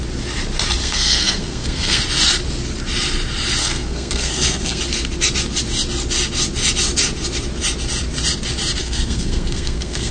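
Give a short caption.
Gloved fingertips rubbing and scratching against a frosted paper ice-cream pint as it is turned in the hands: faint, irregular soft swishes.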